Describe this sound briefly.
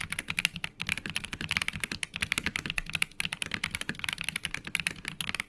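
Continuous typing on a Monsgeek M3 mechanical keyboard fitted with YUNZII Milk linear switches, lubed from the factory: a dense stream of key strokes with a few short pauses.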